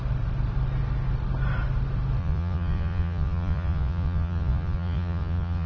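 Steady road and engine noise heard from inside a moving car: an even low drone with a hiss of tyre and wind noise over it.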